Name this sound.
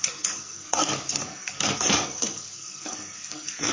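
frying pot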